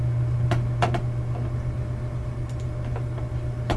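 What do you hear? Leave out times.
About ten light clicks at irregular intervals, typical of a computer mouse and keyboard being used, over a steady low hum.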